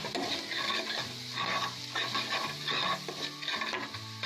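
A metal spoon stirs and scrapes a frying onion-tomato masala in an aluminium pan in repeated strokes, over the steady sizzle of the frying.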